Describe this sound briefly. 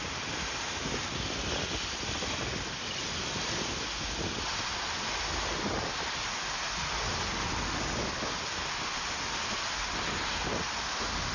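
Hurricane-force wind and driving rain blowing steadily, with gusts buffeting the microphone in uneven low rumbles.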